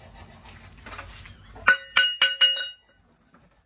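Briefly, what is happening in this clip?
A steel leaf spring rings out as it is struck on a steel post anvil.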